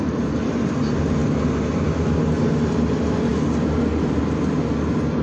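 Steady low rumble of road and wind noise inside a moving vehicle travelling at speed.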